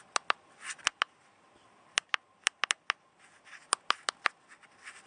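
Buttons on a handheld battery tester being pressed to step through its menus: sharp plastic clicks in quick pairs, about eight presses, with faint rustles of the unit being handled.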